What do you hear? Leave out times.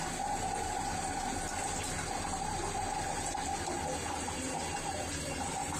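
Lentil piyaju batter frying in hot oil in an iron karahi.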